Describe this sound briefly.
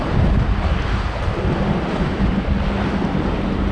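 Wind buffeting the microphone over waves washing on the shore, as a steady rushing noise with low rumbling gusts.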